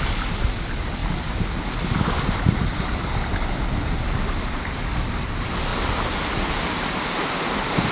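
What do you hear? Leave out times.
Small ocean waves washing up onto a sandy beach, with wind buffeting the microphone.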